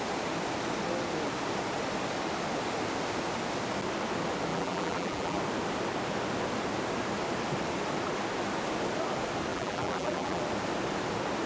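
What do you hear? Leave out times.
Flash-flood water rushing in a steady, loud, unbroken torrent.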